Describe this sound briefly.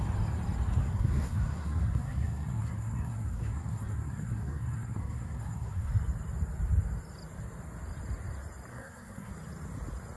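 Outdoor field ambience.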